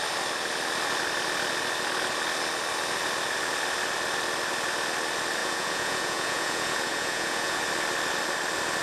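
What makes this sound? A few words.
reciprocating saw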